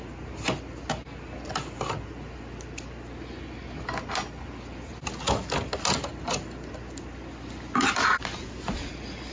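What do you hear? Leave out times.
Small screws being taken out of a Bitmain APW7 power supply's sheet-metal case: scattered screwdriver clicks, scrapes and metal clinks as the screws are set down on the table and the lid is handled.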